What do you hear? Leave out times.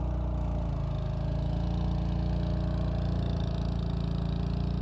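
Husqvarna 2 HP spray engine driving an HTP spray pump, running steadily under load while water is sprayed through the hose.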